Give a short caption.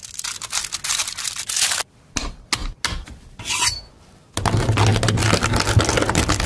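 Close-up kitchen sounds of preparing chocolate: a Meiji Black chocolate bar handled and broken, a chef's knife chopping chocolate on a board, and a wire whisk stirring cocoa powder in a stainless steel saucepan.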